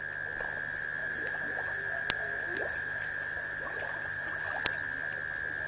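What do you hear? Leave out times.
Frogs calling at a waterhole at night, short croaks and trills over a steady high-pitched drone.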